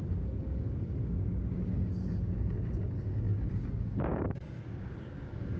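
Car interior noise while driving: a steady low engine and road rumble, with a brief rush of noise about four seconds in, after which it runs quieter.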